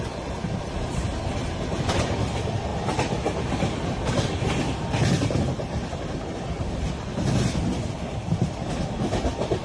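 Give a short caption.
Indian Railways passenger train running at speed, heard from beside the coach: a steady rumble of wheels on the track and rushing air. Sharp clicks come now and then as the wheels cross rail joints.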